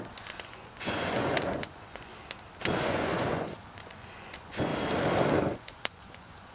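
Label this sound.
blowing on fire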